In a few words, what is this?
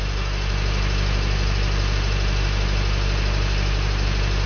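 boat engine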